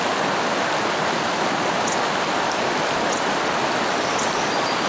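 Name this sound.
stream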